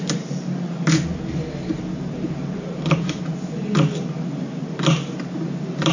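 Kitchen knife chopping garlic cloves on a plastic cutting board: a handful of sharp knocks at an uneven pace, the loudest about half a second in and twice near the end, over a steady low hum.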